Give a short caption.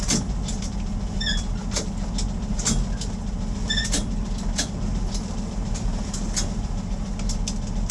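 1970 Toyota FJ40 Land Cruiser's inline-six engine running, heard from inside the cab.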